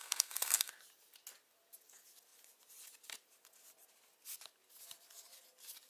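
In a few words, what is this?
trading cards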